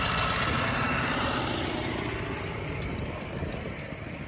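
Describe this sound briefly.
A two-wheel walking tractor's single-cylinder diesel engine running with a fast steady chugging, while a flock of ducks quacks over it.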